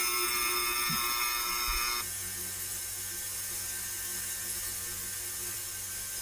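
Ultrasonic cleaner running with a steady electric buzz. About two seconds in, its bright high buzz drops away and leaves a steady low hum.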